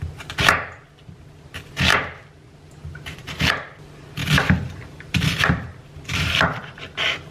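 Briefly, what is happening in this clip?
Chef's knife chopping on a wooden cutting board as an onion is diced.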